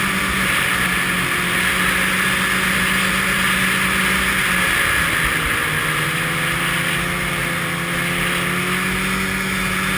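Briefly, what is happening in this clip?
Snowmobile engine running at riding speed, its pitch wavering a little up and down, over a steady hiss of wind and track noise.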